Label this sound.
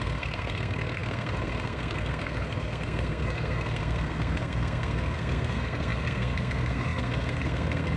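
airplane engine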